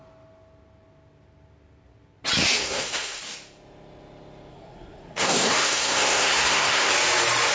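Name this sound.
balloon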